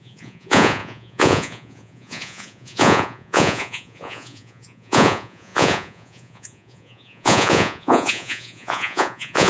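Hand hammers striking a concrete slab edge as it is broken up around the rebar. Sharp separate blows, in pairs a second or two apart at first, then coming faster and overlapping in the last few seconds as two hammers strike.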